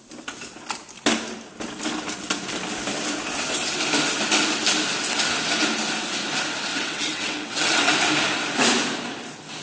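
Plastic wheels of a toddler's ride-on toy car rolling and rattling over a tiled floor as it is pushed along. A knock about one and a half seconds in starts a steady clattering rumble that stops near the end.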